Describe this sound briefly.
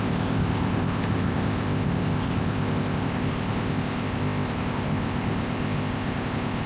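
Steady drone of an idling engine with a constant low hum, the sound of emergency vehicles running at the scene.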